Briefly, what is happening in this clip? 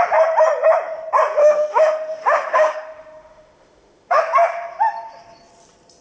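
Hunting dogs barking in quick runs at a marten up in the trees, holding it there for the hunter.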